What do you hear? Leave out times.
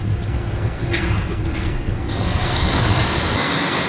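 Wuppertal Schwebebahn suspension railway car running on its overhead rail: a steady rumble with a held hum.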